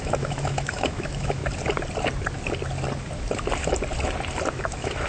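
Husky lapping water from a collapsible bowl: a run of quick, irregular wet laps and splashes.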